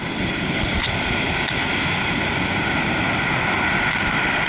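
Ocean surf breaking and foam washing up the sand: a steady rush of water. A few sharp clicks cut through it, the loudest about one and a half seconds in.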